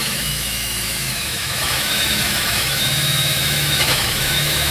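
Ryobi cordless drill running under load as it bores up into a timber shelf rail. The motor's whine holds steady, then rises in pitch about two seconds in.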